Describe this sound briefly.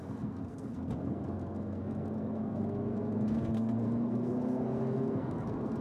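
Volkswagen Golf GTI (Mk7) 2.0-litre turbocharged four-cylinder engine heard from inside the cabin while driving, under a haze of road noise.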